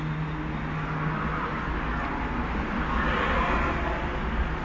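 A car's engine running at low speed as the car rolls slowly up over block paving, with a low steady hum that fades after about two seconds.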